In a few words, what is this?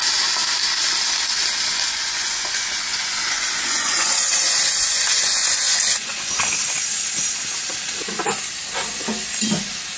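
frying pan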